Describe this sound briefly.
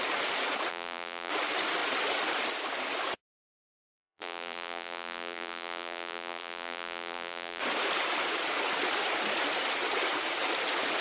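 Steady rush of running water, unchanging in level.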